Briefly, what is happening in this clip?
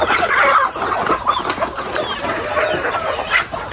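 A flock of chickens, Aseel game fowl among them, clucking and chattering continuously as they crowd in to feed.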